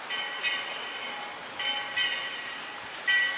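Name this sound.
crossing bell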